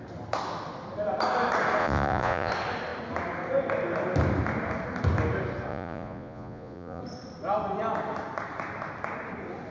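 Basketball bouncing on a hardwood court, a few deep thuds, under players' voices echoing in a large, near-empty arena, with a few short high squeaks.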